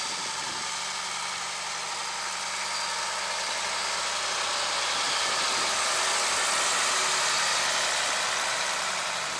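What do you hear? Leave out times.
1976 Case 1570 tractor's six-cylinder diesel engine running steadily as the tractor drives across grass.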